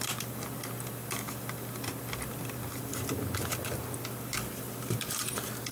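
Small plastic clicks and snaps from the housing of an AIWA HS-TX610 portable cassette player being pried apart by hand, its snap hooks catching and letting go. The clicks come irregularly, a sharp one just after the start and a quick cluster near the end.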